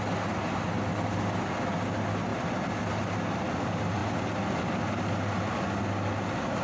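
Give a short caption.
Rice combine harvesters, a Kubota DC60 among them, running steadily while cutting and threshing rice.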